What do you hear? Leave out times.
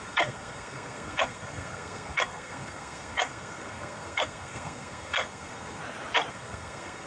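Clock ticking steadily.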